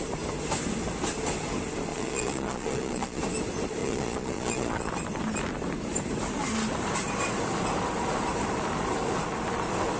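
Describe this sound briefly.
Passenger train running along the track, heard from an open carriage doorway: a steady rumble and rattle of wheels on rails.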